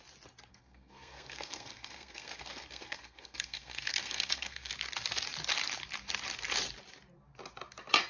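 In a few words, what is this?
paper wrapper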